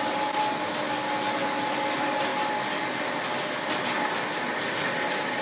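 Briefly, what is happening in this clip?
Core-filling snack machine running: a steady, loud mechanical din with a constant whine.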